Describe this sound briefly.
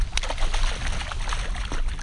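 Hooked trout thrashing and splashing at the water's surface beside a kayak, in two bouts of splashing with a short lull between, over a low rumble of wind on the microphone.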